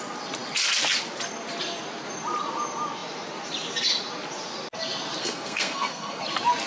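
Outdoor background with faint scattered chirps and a brief harsh noisy burst about half a second in.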